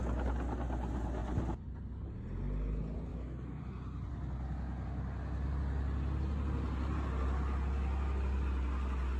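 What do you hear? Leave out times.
Diesel engine of heavy earthmoving machinery running, its engine speed rising and falling.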